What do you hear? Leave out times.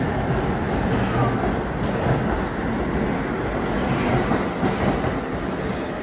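New York City subway train running along the track past the platform.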